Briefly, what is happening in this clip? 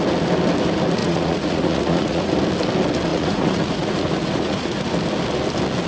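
Steady rain falling on a car's roof and windscreen, heard from inside the moving car, mixed with the car's running and tyre noise on the wet road.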